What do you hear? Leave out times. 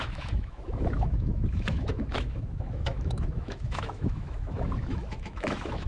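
Wind rumbling on the microphone aboard a drifting fishing boat at sea, with irregular slaps of water against the hull.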